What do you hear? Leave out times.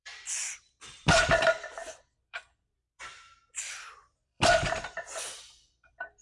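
Short, sharp breaths and sniffs of a lifter bracing over a loaded barbell.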